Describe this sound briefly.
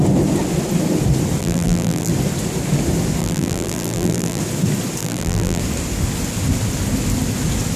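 Thunderstorm.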